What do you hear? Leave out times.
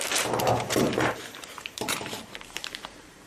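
Clear plastic bags crinkling and rustling in irregular stretches while parts are taken out and handled, with several sharp knocks as hard parts are set down.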